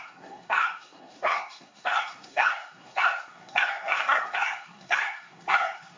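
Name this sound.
dog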